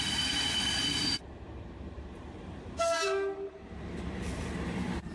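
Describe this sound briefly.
A string of short two-tone horn blasts from several different British trains, about half a dozen in all, with the rumble of passing trains between them and abrupt cuts from one to the next.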